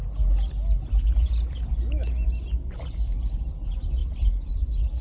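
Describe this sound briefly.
Wind rumbling on the microphone, with small birds chirping on and off.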